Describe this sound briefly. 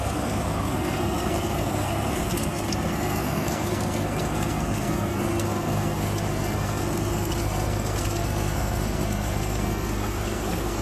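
Farm tractor's diesel engine running steadily while pulling an onion lifter through the field.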